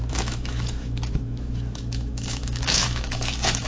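Foil football-card pack crinkling as it is worked open by hand, in irregular crackles with a louder burst about three seconds in, over a steady low electrical hum.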